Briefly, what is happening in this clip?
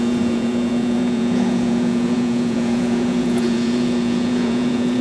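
Steady electrical mains hum, a constant low drone, over faint indistinct background noise.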